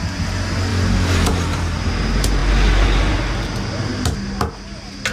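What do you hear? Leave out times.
A heavy fish knife knocking and chopping on a wooden chopping block while snakehead fish is cut up, several sharp knocks at irregular intervals.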